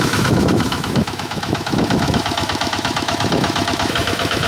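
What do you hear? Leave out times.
Kubota engine running steadily with a fast, even chugging as it drives an irrigation water pump.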